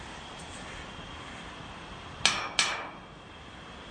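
Two sharp metal clanks, about a third of a second apart, roughly two and a half seconds in, over a steady low background noise. They come from the radio tower's metalwork as the climber moves on it, a noise he finds hard to keep down.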